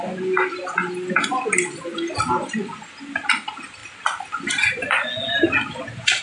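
Hands squeezing and kneading wet carp bait dough in a stainless steel bowl: irregular squelching, with sharp clicks here and there.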